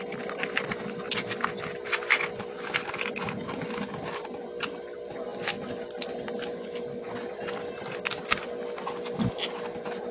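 Stiff paperboard pieces of a 3D jigsaw-puzzle jet model crackling and clicking irregularly as hands bend and slot them together, over a steady faint hum.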